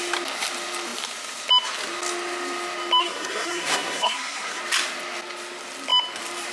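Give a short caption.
Checkout barcode scanner beeping as items are scanned: about seven short, identical high beeps at uneven gaps, over a low steady hum and shop background noise.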